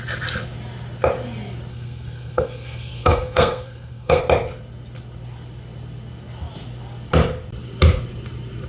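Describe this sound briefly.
A heavy kitchen knife chopping raw poultry on a thick wooden chopping board: about a dozen sharp knocks at irregular intervals, some in quick pairs, over a steady low hum.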